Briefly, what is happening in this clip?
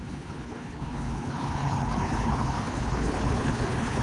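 Road traffic on a multi-lane road.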